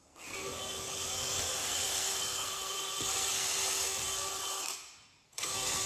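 Cordless drill boring a pilot hole into a wooden stair tread. It runs steadily for about four and a half seconds, stops, then starts again near the end.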